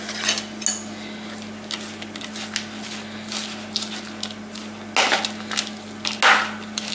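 Metal spoon stirring a filling of diced chicken and grated cheese in a plastic bowl: soft scrapes and light clicks, with two sharper knocks a little past the middle.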